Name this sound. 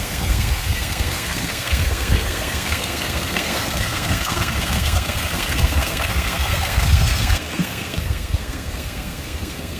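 fountain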